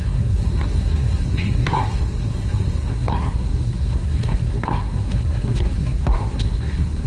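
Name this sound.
tennis ball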